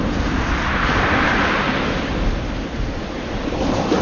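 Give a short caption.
Surf on a shingle beach, swelling and easing in slow waves, with wind rumbling on the microphone.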